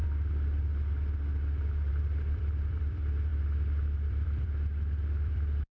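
Cockpit noise of a Robin DR400 light aircraft in flight: the piston engine and propeller give a steady, loud, deep drone, heard inside the cabin. It cuts off abruptly near the end.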